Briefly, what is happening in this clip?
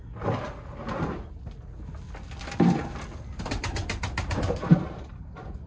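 Pigeons cooing, with several bursts of rapid rustling noise.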